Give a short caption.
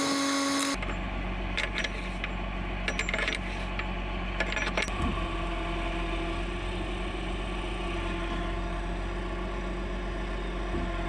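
Bucket truck engine running steadily with a low hum, with a few sharp clicks of hardware.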